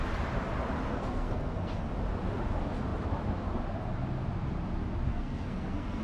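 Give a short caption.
Street traffic: cars driving past with a steady rumble of engines and tyres.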